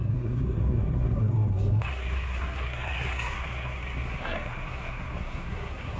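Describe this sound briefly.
Airport apron shuttle bus running, a steady low engine rumble with faint voices.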